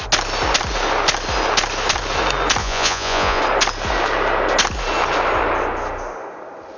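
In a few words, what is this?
rifle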